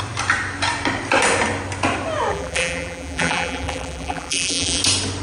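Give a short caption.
Light clicks and knocks of plastic plates and grilled rice cakes being set down and shifted on a small wooden tabletop, irregular.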